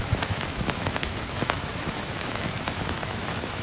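Old-film crackle effect: a steady faint hiss with scattered sharp clicks and pops.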